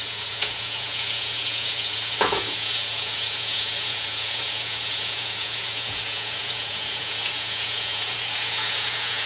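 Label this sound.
frying chicken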